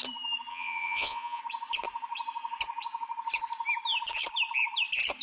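Birds chirping: short sliding whistles and chirps over a rapid, even trill, with several sharp clicks between them.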